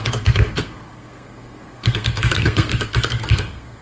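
Typing on a computer keyboard: a short run of keystrokes, a pause of about a second, then a longer run of keystrokes.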